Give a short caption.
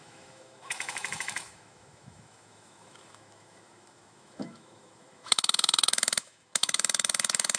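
Airsoft electric rifle (AEG) firing full-auto.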